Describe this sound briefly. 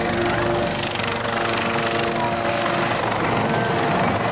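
Kawasaki OH-1 observation helicopter flying a low pass: a steady, rapid rotor chop under a high, constant turbine whine from its twin turboshaft engines.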